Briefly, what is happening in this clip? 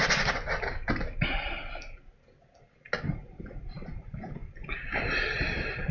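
Paintbrush scrubbing oil paint onto canvas in quick, repeated strokes.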